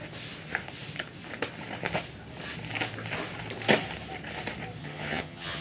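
Scissors cutting open a plastic mailer pouch, with the plastic crinkling and rustling as it is handled and pulled open, and scattered sharp snips, the strongest about three and a half seconds in.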